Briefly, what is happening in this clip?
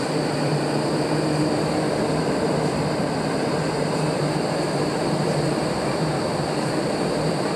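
Vertical wind tunnel running at flying speed.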